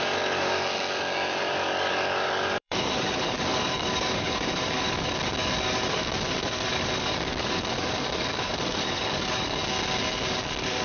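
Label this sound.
moped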